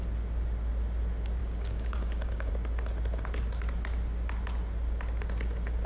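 Typing on a computer keyboard: a run of quick, irregular key clicks over a steady low hum.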